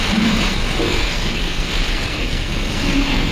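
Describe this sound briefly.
Rustling of white disposable coveralls being pulled on, over a steady low hum and hiss.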